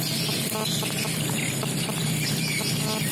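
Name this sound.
animal calls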